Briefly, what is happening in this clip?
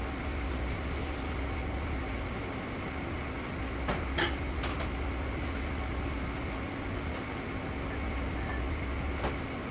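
Steady hum of a commercial kitchen's ventilation and equipment.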